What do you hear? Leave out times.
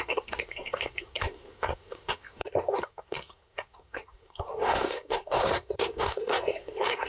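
Close-miked chewing of a mouthful of rice and Korean side dishes, with moist clicking mouth sounds.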